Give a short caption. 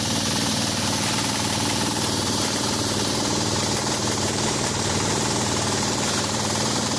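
Single-cylinder stationary diesel engine running steadily under load, driving a JF 50 Maxxium forage chopper that chops whole green corn plants for silage, with an even, rapid knocking beat.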